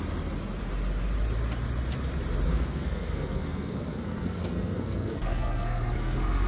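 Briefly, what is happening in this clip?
Heavy diesel engine of a bulldozer running hard under load.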